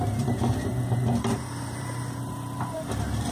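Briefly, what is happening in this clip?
Small line-following robot's DC gear motors whirring in uneven, stop-start spurts as it steers along the line.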